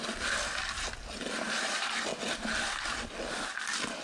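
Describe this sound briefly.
Wet pre-mixed concrete being stirred by hand in a plastic 5-gallon pail with a small paddle.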